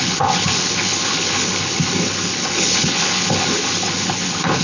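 Chopped onion and garlic with a little flour sizzling gently in oil in a frying pan as a wooden spatula stirs it: the flour being cooked off. Two light knocks of the spatula against the pan, one about half a second in and one near the end.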